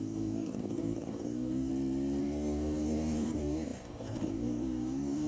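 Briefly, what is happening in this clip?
Dirt bike engine running hard on the trail, its pitch rising and falling again and again as the throttle is opened and closed.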